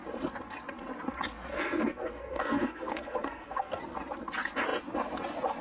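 Wet, close-up chewing and lip-smacking of sauce-coated braised pig skin, with sticky squelches as gloved hands tear at the meat. Louder squelchy bursts about one and a half, two and a half and four and a half seconds in.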